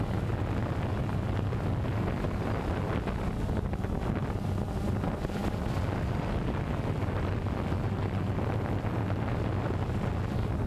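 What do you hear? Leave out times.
DJI Phantom 2 quadcopter's brushless motors and propellers, a steady droning hum heard from the camera slung beneath it, with wind noise on the microphone.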